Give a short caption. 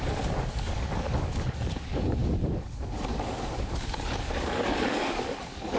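Snowboard sliding and carving over hard-packed snow, a continuous scraping hiss that swells and eases with each turn, with wind buffeting a mouth-mounted GoPro. A couple of sharp knocks.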